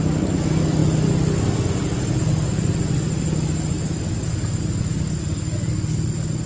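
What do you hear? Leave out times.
Steady low engine-like hum, as of a vehicle idling nearby, with a thin constant high-pitched tone above it.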